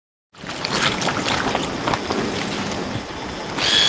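After a short dead-silent gap, faint handling noise with scattered light clicks. Near the end a small electric tattoo machine starts buzzing steadily, used to tattoo an identification number on the sedated bear.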